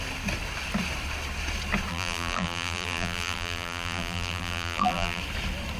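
Swimming-pool water lapping and sloshing against a waterproof camera held at the surface, over a steady low rumble. Two short louder noises come near the end.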